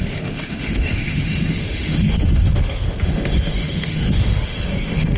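Spinning reel being cranked while a hooked fish is fought, with a faint whir and a few small clicks over a low rumble of wind and handling on the microphone.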